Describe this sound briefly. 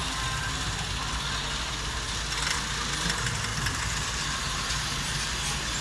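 Steady diesel engine rumble: a Volvo EW145B wheeled excavator idling with its boom held still, and a farm tractor under load pulling a trolley full of earth.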